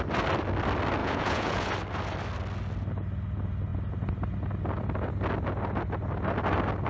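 Wind buffeting the microphone on a moving motorcycle, over the steady low hum of its engine at cruising speed. The hiss of the wind eases about two and a half seconds in, while the engine hum carries on unchanged.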